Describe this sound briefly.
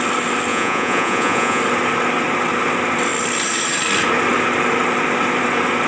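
Belt-driven wood lathe running with a steady hum while a long hand-held chisel cuts a spinning wooden cot leg.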